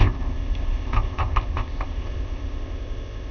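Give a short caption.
A mini excavator's diesel engine runs steadily, heard from inside the cab. Several loud knocks come as the bucket digs into the soil.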